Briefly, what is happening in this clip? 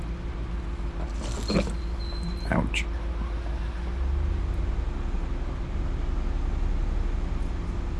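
Ram 2500 Power Wagon crawling along a rough dirt trail, heard from inside the cab.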